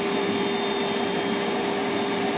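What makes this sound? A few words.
shop vac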